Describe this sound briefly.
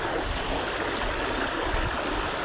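Steady flowing water of a stream.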